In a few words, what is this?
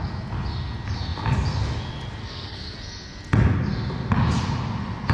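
basketball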